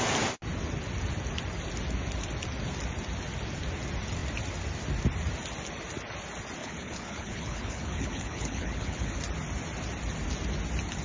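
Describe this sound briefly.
Heavy rain falling steadily, with scattered sharp drop hits.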